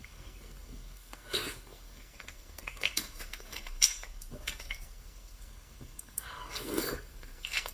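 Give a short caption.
A metal spoon clinking and scraping against cooked beef marrow bones, with chewing of the soft marrow.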